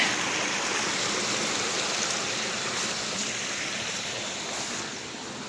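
Creek water flowing under a bridge: a steady rushing hiss. A brief, sharper sound stands out just after the start.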